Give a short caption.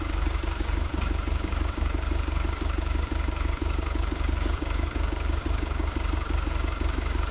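Tractor engine idling steadily.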